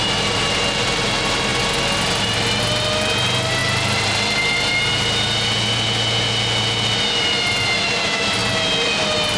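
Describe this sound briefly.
BMW R80 airhead flat-twin engine running steadily under load with its rear wheel driving a chassis dynamometer roller.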